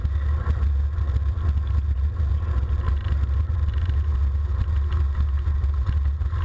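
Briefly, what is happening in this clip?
Steady low wind rumble buffeting a camera microphone mounted on a vehicle descending a paved mountain road, with faint road noise beneath it.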